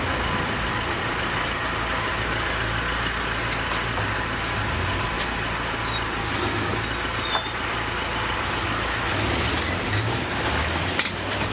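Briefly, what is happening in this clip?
Engine and road noise from inside a military vehicle driving along, steady and loud, with a few short knocks and rattles.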